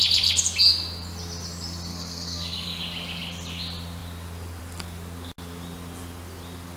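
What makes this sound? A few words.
bird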